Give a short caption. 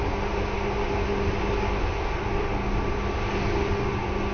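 Seibu 2000 series electric train running, heard from inside the car: a steady rumble of wheels on rail with a constant motor hum.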